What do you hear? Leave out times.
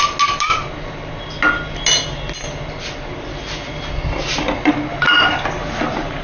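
A metal ladle clinking and scraping against a bowl and a steel saucepan as whipped coffee is scraped into hot milk and stirred. The clinks are irregular.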